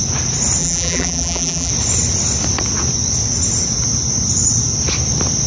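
A steady, high-pitched chorus of insects, with a higher chirp repeating about once a second. Faint footsteps and one sharp click about halfway through.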